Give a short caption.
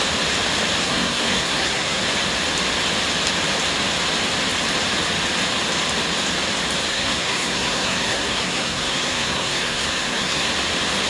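Heavy rain falling steadily, an even hiss with a few faint drop taps.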